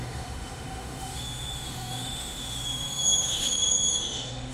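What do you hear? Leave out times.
Metra bi-level diesel commuter train rumbling along the platform and braking to a stop.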